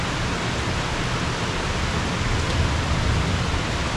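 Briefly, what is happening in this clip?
Steady rain during a summer thunderstorm, falling as an even, unbroken hiss.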